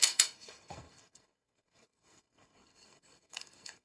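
Handling noise as a metal chain necklace is put on a display bust: a quick run of loud clicks and rattles in the first half second, then faint scattered rubbing and clicks.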